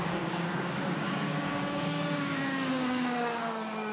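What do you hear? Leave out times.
Two-stroke racing kart engine running in the distance.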